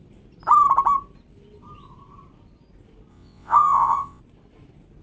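Zebra dove (perkutut) singing its loud, stuttering coo: two short phrases of rapid clipped notes about three seconds apart, with a fainter drawn-out note between them.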